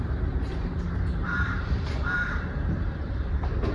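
A bird calling twice in the background, two short calls less than a second apart near the middle, over a steady low hum.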